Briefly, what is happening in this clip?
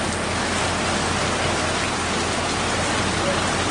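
Heavy tropical downpour: dense rain falling steadily on the street and roofs, an even hiss with no letup.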